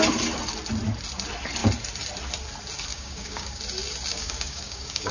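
A cooking spoon stirring in a metal stockpot on the stove, knocking against the pot sharply near the start and again about one and a half seconds in.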